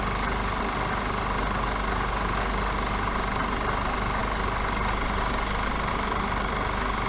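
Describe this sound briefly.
Steady hiss and hum with a few fixed tones: the noise floor of an aging video transfer of a silent 16mm film, with no recorded sound of its own.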